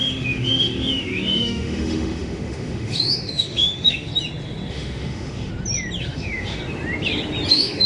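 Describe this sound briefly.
Several caged red-whiskered bulbuls chirping and singing at once.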